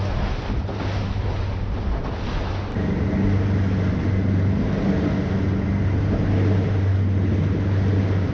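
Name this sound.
outboard motor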